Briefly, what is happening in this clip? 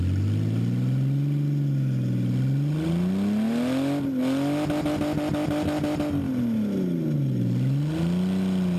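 A Mercury Sable wagon's engine revving hard over and over during a front-wheel-drive burnout on gravel, the pitch climbing and dropping again and again while the front tire spins.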